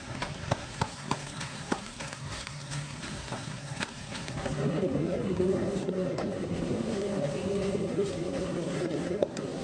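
Steel ladle and spatula clinking and scraping against a wok as rice and egg are stir-fried, a quick run of sharp clicks over a low steady hum. About four seconds in, a louder steady droning hum starts and carries on under the scraping.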